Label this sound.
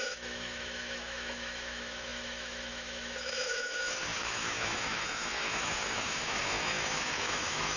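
grinding wheel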